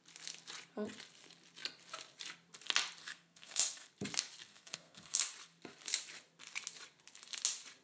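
Black floam slime with foam beads being squished and kneaded by hand, giving a run of sticky crackles and pops, irregular, a few each second.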